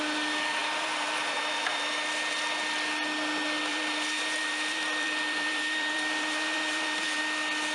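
Vacuum cleaner running steadily, a constant hum and whine over the rush of air, its hose and crevice nozzle sucking debris off a car's bare metal floor pan.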